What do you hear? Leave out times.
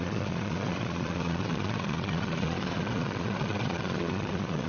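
Helicopter running on the ground with its rotors turning: a steady, loud drone with an even low hum underneath.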